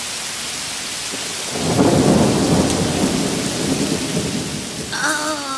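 Heavy rain falling steadily; about two seconds in, a long rumble of thunder builds and slowly dies away under the rain.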